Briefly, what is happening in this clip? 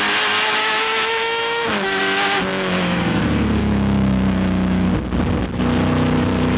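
Corvette C6 race car's V8 engine on track, heard from inside the cockpit: revving up and down, the pitch climbing under acceleration and dropping on shifts and braking.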